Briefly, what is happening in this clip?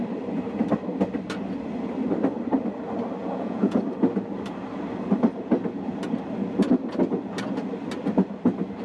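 KiHa 47 diesel railcar under way, heard from the gangway between cars: the diesel engine runs steadily under the rolling noise, and the wheels click over rail joints many times at short, uneven intervals.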